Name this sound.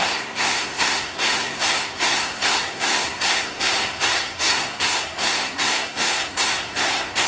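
steam locomotive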